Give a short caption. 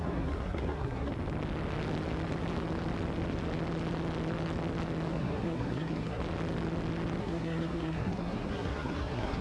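Phantom 2 quadcopter's motors and propellers buzzing loudly as heard from its onboard GoPro, with wind on the microphone.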